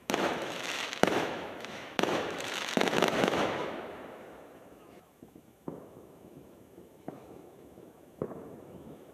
Soundscapes > Urban
Fireworks going off in Nõmme, Tallinn, Estonia. Originally recorded on January 1st at approximately 0:00-1:00 (12pm-1am). Firstly you can hear close fireworks and later distant ones.
bang, distant, explosion, firework, fireworks, new-year, pyrotechnics, rocket